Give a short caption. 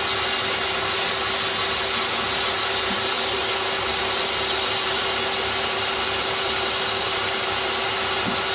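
Steam train pulling out of a station.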